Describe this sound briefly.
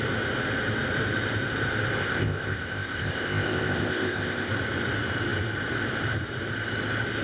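Steady road noise from a moving car: tyres on damp pavement and wind buffeting a GoPro mounted low on the outside of the car.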